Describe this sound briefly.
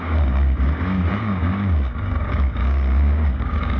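Engine of an off-road vehicle running under way, heard from a handlebar-mounted camera, with heavy wind buffeting on the microphone; the low rumble comes and goes unevenly.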